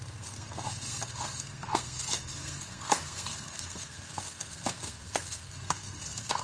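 Hands fitting tools into a moulded plastic tool case: scattered light clicks and knocks of a metal adjustable wrench and plastic against the case, irregular, the sharpest about three seconds in.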